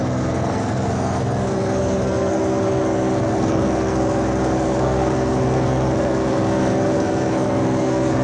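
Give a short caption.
Cirrus SR22's six-cylinder piston engine and propeller at full takeoff power, heard from inside the cabin: a loud, steady drone with a stack of even tones.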